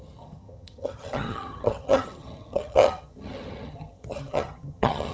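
A kitchen knife slicing fresh squid on a wooden cutting board: a string of short, irregular knocks as the blade hits the board, some with a dull thud.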